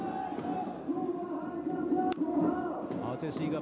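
Ballpark crowd chanting and cheering, with a single sharp crack of bat on ball about two seconds in as the batter lifts a fly ball.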